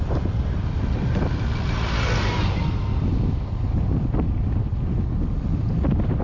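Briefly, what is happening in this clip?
Wind buffeting the microphone over a steady rumble of tyres rolling on loose gravel, with scattered small crunches and knocks.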